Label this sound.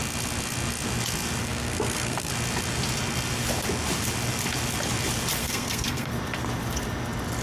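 neon transformer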